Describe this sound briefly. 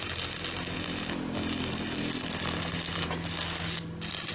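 Stick (shielded metal arc) welding on steel plate: the electrode's arc crackles and sizzles steadily.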